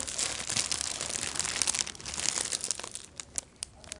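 Clear plastic wrapping crinkling and crackling as it is handled and pulled off a case, dense for about three seconds, then a few separate crackles near the end.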